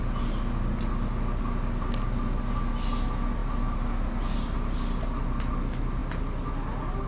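Steady mechanical hum holding a constant pitch, with a few faint clicks scattered through it.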